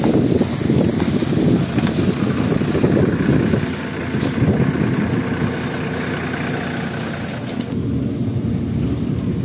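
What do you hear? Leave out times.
MAZ-107 city bus's diesel engine.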